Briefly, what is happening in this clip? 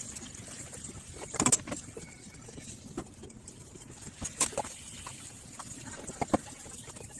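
Pork belly cubes sizzling in a nonstick frying pan, a steady high hiss with frequent sharp pops and spatters.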